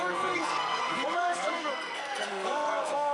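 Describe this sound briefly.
Large arena crowd: many overlapping voices talking and shouting at once, at a steady level throughout.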